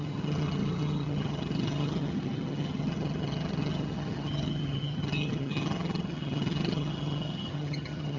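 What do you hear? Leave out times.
Royal Enfield Bullet 350's single-cylinder engine running steadily under the rider in dense traffic, while other vehicles' horns honk again and again.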